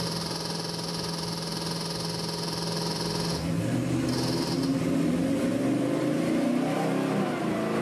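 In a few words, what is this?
V8 engine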